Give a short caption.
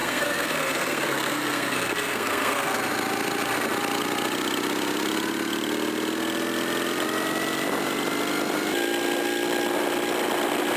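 Classic motorcycle's engine running at a steady pace under way, heard from on the bike with rushing air over the microphone.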